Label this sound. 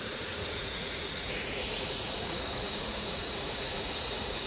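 gas soldering iron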